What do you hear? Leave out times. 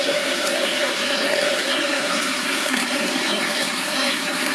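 Steady hiss and hum of a WeGrill's overhead gas infrared burner running at full heat.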